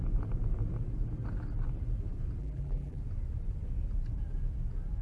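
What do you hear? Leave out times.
Steady low rumble of a vehicle driving on a snowy road, its engine and tyres heard from inside the cab.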